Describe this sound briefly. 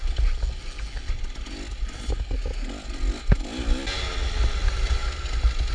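KTM dirt bike engine revving hard and easing off again and again, its pitch sweeping up and down with each burst of throttle.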